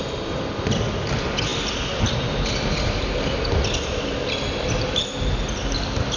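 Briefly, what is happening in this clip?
Handball game play on a wooden hall floor.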